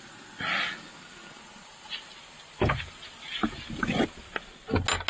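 A panelled front door being pushed shut: a dull thud about two and a half seconds in, then a run of knocks and rattles, and a cluster of sharp metal clicks, the loudest sound, just before everything cuts off to silence.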